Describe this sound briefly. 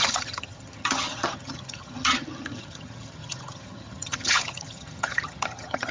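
Blanched vegetables tipped into a bowl of ice water and stirred with a metal ladle: water splashing and sloshing, with several sharp knocks.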